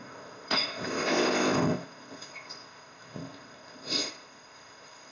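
A metal spoon clinks once against a ceramic bowl, with a short high ring, followed at once by a loud breathy rush lasting under a second; a shorter, fainter breathy hiss comes about three and a half seconds in.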